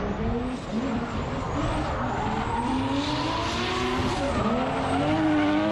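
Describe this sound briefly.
Drift car's engine revving hard, its pitch climbing and dropping again and again as the throttle is worked, with tyre squeal and skidding as the car slides sideways through the corner.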